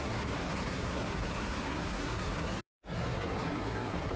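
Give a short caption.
Steady rain falling, an even rushing hiss with no distinct drops or rhythm.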